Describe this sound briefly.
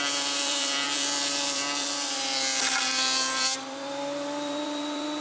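Delta benchtop thickness planer cutting a board: a steady motor whine under a hiss of cutting, the pitch sagging under load.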